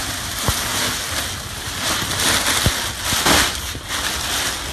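Black plastic garbage bag rustling and crinkling as gloved hands dig through it, with a louder crinkle about three and a half seconds in.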